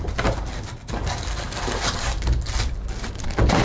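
Plastic shrink wrap being torn off a trading-card box and crinkled, with the box and foil packs handled; the loudest crackle comes near the end.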